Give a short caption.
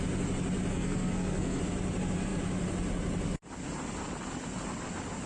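Eicher truck's diesel engine running steadily as the loaded truck drives, heard from inside the cab with road and wind noise.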